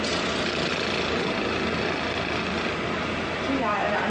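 Steady background rumble of room noise with faint voices in it; a voice starts just at the end.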